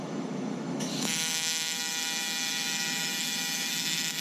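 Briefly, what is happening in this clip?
TIG welding arc buzzing steadily.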